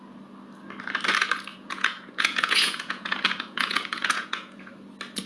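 Typing on a keyboard: bursts of rapid key clicks over a faint steady hum.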